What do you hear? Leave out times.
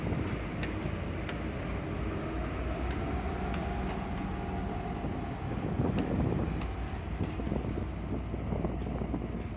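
Twin-section mainline diesel locomotive passing on an adjacent track, its diesel engine running steadily, with scattered sharp clicks from the wheels and track.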